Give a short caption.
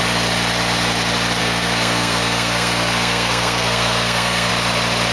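Craftsman GT6000 garden tractor's 18 hp engine running steadily at constant speed, a low hum under a broad, even rushing noise.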